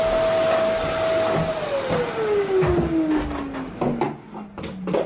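Canister vacuum cleaner running steadily, then switched off a little over a second in, its motor whine falling in pitch as it spins down. A few knocks sound in the second half as it is handled.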